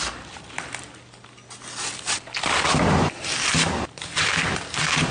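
Chinese cleaver chopping napa cabbage on a wooden chopping block: crisp crunching cuts, each ending in a knock of the blade on the board. The strokes come about one every second or less from about halfway through, after a quieter start with a single tick.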